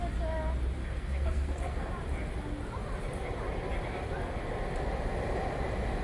Train stops, Through trains, Sony PCM D50 + Soundman OKM II